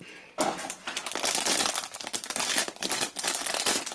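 Foil blind-bag wrapper crinkling and crackling as it is handled and pulled open by hand, starting about half a second in.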